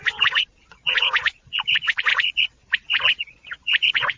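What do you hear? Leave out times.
Common quail calling.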